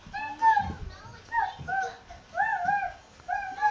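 A high-pitched, child-like voice making short syllables that rise and fall, one every half second or so, with a soft thump about two-thirds of a second in.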